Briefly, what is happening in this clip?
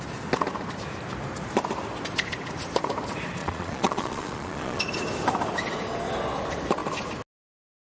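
Tennis rally on a hard court.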